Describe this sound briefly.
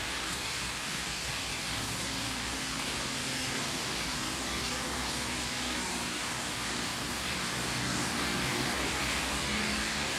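Steady rain hissing on wet ground and puddles.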